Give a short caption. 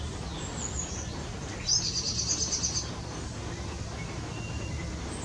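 Small songbirds calling: a few faint high chirps.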